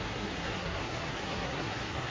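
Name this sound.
waterfall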